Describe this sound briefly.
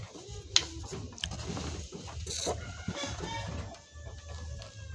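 Chickens clucking faintly in short calls.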